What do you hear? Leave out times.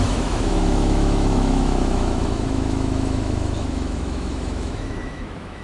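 Exhaust note of a Subaru Impreza WRX STI hatchback's turbocharged boxer flat-four.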